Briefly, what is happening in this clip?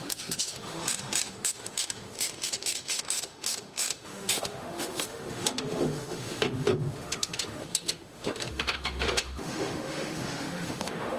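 Repeated small clicks and clatters of metal hardware and brackets being handled and fitted while an ARB dual air compressor is bolted to its mounting bracket.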